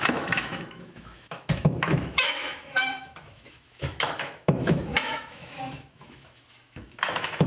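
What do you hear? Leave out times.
Old plank subfloor being pried up with a hooked pry bar and thrown onto a pile: irregular cracks, knocks and clattering boards, with short squeals as nails pull out of the wood.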